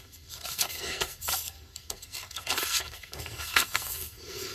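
Paper pages of a handmade junk journal rustling as they are handled and turned, in several short swishes.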